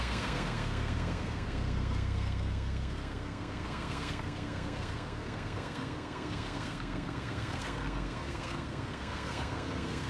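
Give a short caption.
Vehicles driving through shallow floodwater: engines running and wheels churning and splashing the water.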